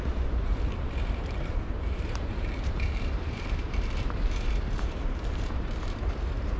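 Outdoor ambience: a steady low rumble with a few faint clicks.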